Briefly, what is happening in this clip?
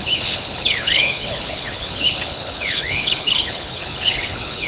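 Morning birdsong from many birds, with quick chirps and short falling whistles throughout, over a steady high insect drone.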